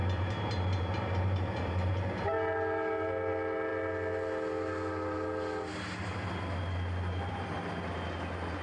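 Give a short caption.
CSX diesel freight locomotive passing with its air horn blowing.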